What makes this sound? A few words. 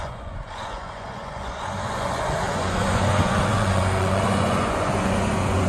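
dump truck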